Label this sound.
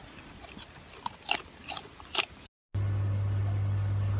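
crunching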